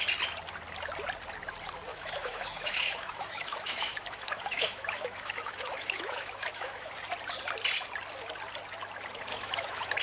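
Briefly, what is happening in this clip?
Female pelatuk sampit, a small pied woodpecker, giving short, high, rapid rattling trills over and over, over a steady background hiss.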